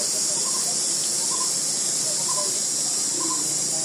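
A steady, high-pitched drone of insects shrilling without a break, with faint short chirps repeating underneath.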